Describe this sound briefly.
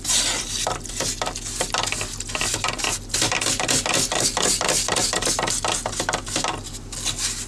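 Parts washer pump humming steadily while fluid pours from its brush nozzle over a 4L60E manifold pressure switch plate, flushing fine metal out of the pressure switches.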